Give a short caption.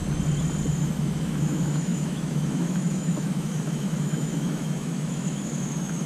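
Insects calling, a high chirp repeating in even pulses over a steady faint drone.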